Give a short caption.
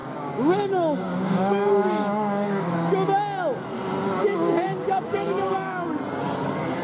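Several 125cc two-stroke racing kart engines revving as the karts race past.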